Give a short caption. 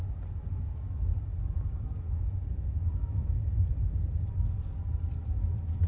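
Car in motion, a steady low rumble of engine and road noise heard from inside the cabin.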